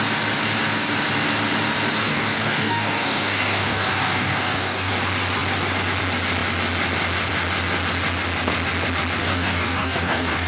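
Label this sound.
speedboat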